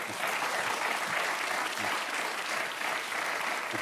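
Studio audience applauding, a dense steady clapping that builds up within the first half second and holds.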